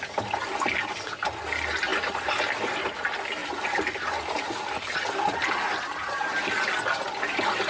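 Watery jeevamrut slurry of cow dung, cow urine and water sloshing and swirling in a plastic drum as it is stirred round with a stick, with small irregular splashes throughout.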